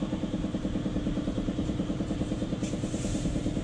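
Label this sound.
engine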